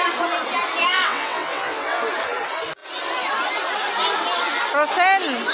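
A crowd of children chattering and calling out over one another, with a few shrill high voices standing out. The sound breaks off briefly about halfway through and the chatter resumes.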